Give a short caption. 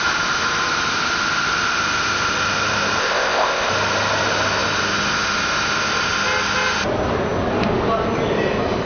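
Car-factory production-line machinery: a steady hiss with a motor whine rising slowly in pitch.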